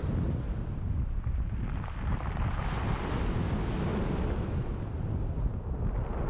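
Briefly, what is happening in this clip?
Surf breaking and washing up the shore in several surges, over steady wind rumble on the microphone.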